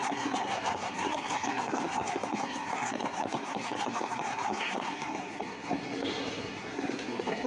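Rapid, irregular clatter of knocks and clinks from a food vendor's utensils, several a second, as a sattu drink is prepared.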